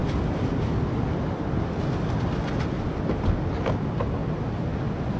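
Steady wind rumble buffeting the microphone over the wash of surf, with a few light clicks in the middle.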